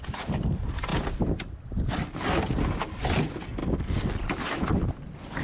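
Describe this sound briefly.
Rustling and handling of a nylon dry bag and backpack as someone rummages through them, in irregular scrapes and crinkles.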